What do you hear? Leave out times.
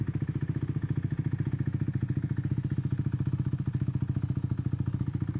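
KTM 390 Duke's single-cylinder four-stroke engine idling steadily through an Akrapovic carbon silencer, a rapid, even beat of exhaust pulses.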